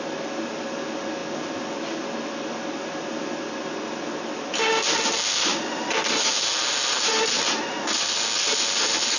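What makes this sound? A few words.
welder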